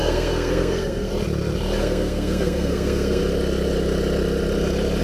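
1985 Honda ATC200S three-wheeler's air-cooled single-cylinder four-stroke engine running steadily while the machine is ridden along.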